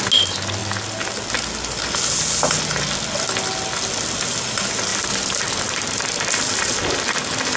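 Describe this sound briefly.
Soup simmering with a steady sizzling hiss in a miniature clay pot over a small flame, while a small wooden spatula stirs and taps against the pot. Scattered sharp clicks and clinks.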